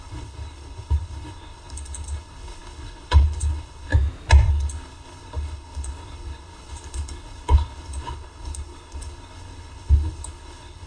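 Computer mouse and keyboard clicks while text is copied and pasted into a web form: scattered short sharp clicks, a quick cluster of them just before the middle with the loudest about four and a half seconds in, then a few single clicks.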